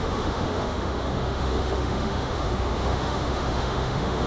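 Steady low rumble of a passenger boat's engine under way, mixed with wind and water noise.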